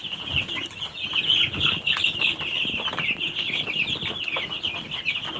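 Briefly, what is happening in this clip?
A pen of dozens of young chicks, many of them meat-bird chicks, peeping all at once in a dense, continuous high chatter of overlapping short cheeps.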